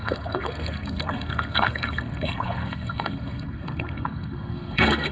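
Flowing shallow water with irregular small splashes and knocks from wading and spearing among rocks, and one sharp, loud splash or knock about four and a half seconds in.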